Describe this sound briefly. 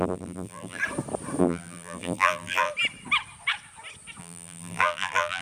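A dog barking and yipping in quick, repeated runs throughout.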